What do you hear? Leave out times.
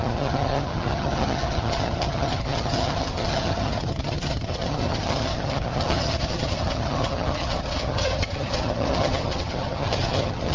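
Cabin noise of an intercity bus under way: steady engine drone and road rumble with rattling clicks and a whine that slowly falls in pitch.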